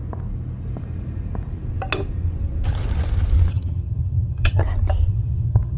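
A low rumbling drone slowly grows louder, with a few sharp clicks of kitchen utensils against a glass bowl and a hiss of about a second near the middle.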